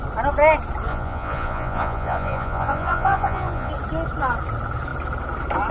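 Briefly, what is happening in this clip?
A boat engine running steadily: a low rumble with a faint steady whine, under brief faint voices.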